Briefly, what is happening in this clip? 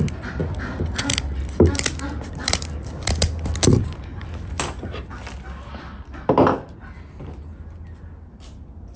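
Kitchen shears snipping through the fins of a whole grass carp on a wooden board.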